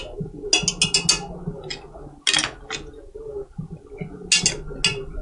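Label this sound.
cooking pot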